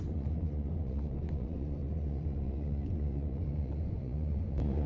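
Steady low rumble of a passenger jet's cabin noise, engines and airflow, growing a little louder near the end, with a couple of faint clicks.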